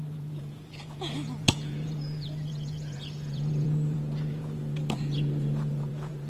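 A ball being played by hand, with two sharp slaps about one and a half seconds in and again about four and a half seconds in, over a steady low hum.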